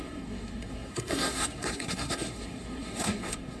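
Light handling sounds from a folding knife and a cardboard box: soft scraping and rustling with a few small clicks, and one sharper click about three seconds in, over a low steady hum.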